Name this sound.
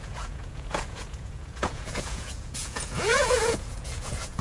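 zipper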